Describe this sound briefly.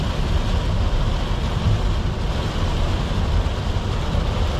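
Cabin noise inside a Volkswagen Caddy V 2.0 TDI van driving in heavy rain: steady rain on the roof and windscreen, tyres hissing on the wet road, and the diesel engine and road rumble underneath.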